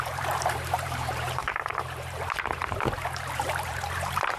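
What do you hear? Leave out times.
Water splashing and trickling in short, irregular bursts, over a faint steady low hum.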